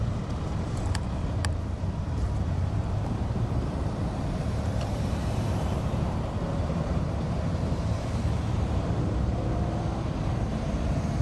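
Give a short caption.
Road traffic: car engines running as vehicles drive past, their pitch sliding up and down.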